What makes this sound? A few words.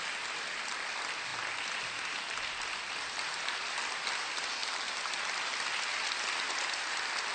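audience applause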